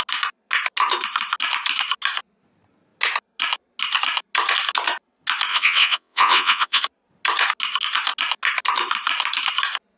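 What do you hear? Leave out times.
Typing on a computer keyboard.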